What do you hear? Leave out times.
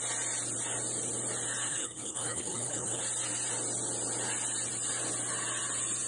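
Dyson Airblade V hand dryer running, a steady rush of air with a low hum underneath and a strong high hiss.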